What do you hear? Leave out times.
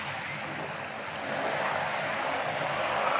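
Surf breaking and washing up a sandy beach.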